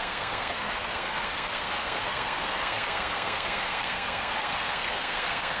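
Pancake batter sizzling in a hot Evernew titanium non-stick frying pan over a wood fire, a steady hiss with a few faint pops in the second half.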